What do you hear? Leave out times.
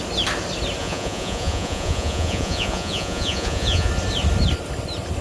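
Birds calling.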